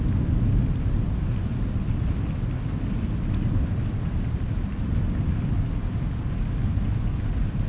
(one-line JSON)
{"title": "Chem. la Tessonnière den Bas, La Motte-Servolex, France - ORAGE LA TESSONNIERE STORM THUNDER", "date": "2021-08-12 18:04:00", "description": "Thunder and rain on late afternoon in la Tessonnière d'en bas, in la Motte Servolex. The town where I grew up.", "latitude": "45.59", "longitude": "5.87", "altitude": "290", "timezone": "Europe/Paris"}